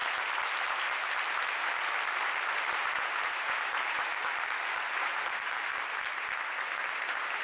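Large audience applauding, breaking out all at once and then holding steady as dense, continuous clapping.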